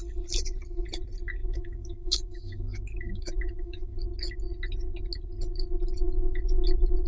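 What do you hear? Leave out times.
Close-up chewing of a lettuce wrap of grilled pork.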